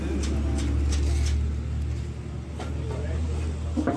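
A steady low engine drone, like a motor vehicle idling close by, under background voices and a few light clicks.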